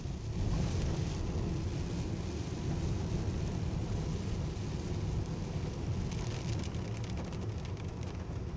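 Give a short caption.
Heavy rain falling on a moving vehicle's roof and windshield, heard from inside the cab over a steady low rumble of engine and tyres on the wet road.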